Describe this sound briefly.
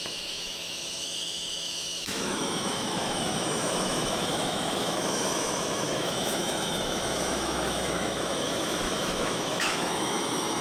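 A gas torch burning a plastic wiring-harness connector.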